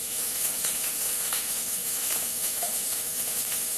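Hot oil sizzling in a wok as sliced onions are dropped in over whole spices, with scattered small crackles, over a steady low hum.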